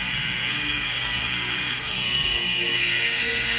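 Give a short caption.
Electric tattoo machine buzzing steadily as the needle works, its tone shifting now and then.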